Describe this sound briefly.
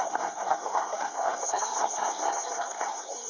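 Steady high chirring of insects.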